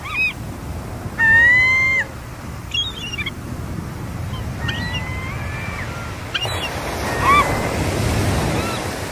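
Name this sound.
seagull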